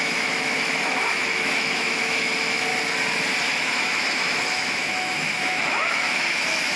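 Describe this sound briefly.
Steady machinery noise in a factory hall: an even hiss with a faint steady hum underneath and no riveting strokes.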